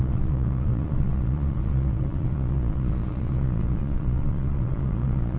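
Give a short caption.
2008 Suzuki Swift Sport's 1.6-litre four-cylinder engine running under way, with steady low road and tyre rumble.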